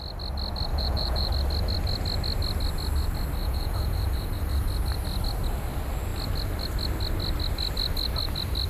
汐止公園, Xizhi Dist., New Taipei City - in the Park
Insects sounds, Frog calls, Traffic Sound
Sony PCM D50 + Soundman OKM II
New Taipei City, Taiwan, 29 June 2012